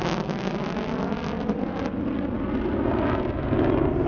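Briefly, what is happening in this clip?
Rockwell B-1B Lancer's four General Electric F101 afterburning turbofans with afterburners lit as the bomber passes overhead and heads away: a loud jet roar with crackle and a sweeping, phasing quality. It eases slightly as it recedes.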